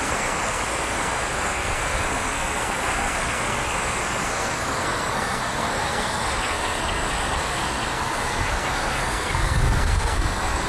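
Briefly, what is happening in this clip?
Steady wash of road traffic noise.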